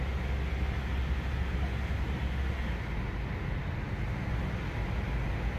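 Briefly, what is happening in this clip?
Car driving through a road tunnel, heard from inside the cabin.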